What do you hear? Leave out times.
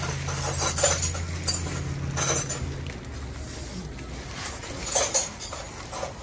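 Thick clear plastic bag over a crate engine crinkling and rustling as it is handled, in many short crackles.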